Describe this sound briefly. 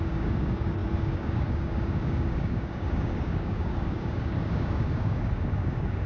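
BMW GS motorcycle being ridden at a steady pace: its engine note runs under a constant rush of wind and road noise.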